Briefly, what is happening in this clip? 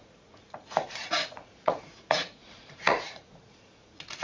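Chef's knife chopping red bell pepper strips into small pieces on a plastic cutting board: about a dozen sharp knocks of the blade on the board at an uneven pace.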